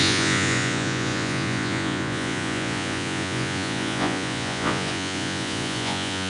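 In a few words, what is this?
traffic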